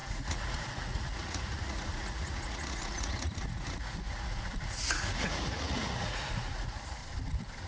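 Safari vehicle's engine idling with a steady low rumble, and a brief hiss about four and a half seconds in.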